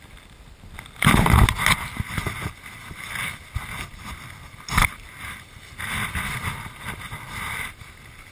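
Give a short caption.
Wind and movement noise on a helmet-mounted action camera's microphone as a skier moves over snow.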